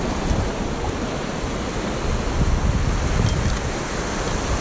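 Small surf washing and breaking around a kayak in the shallows, with steady wind buffeting the microphone.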